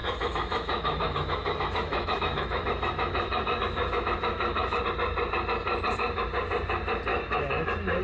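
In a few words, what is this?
model locomotive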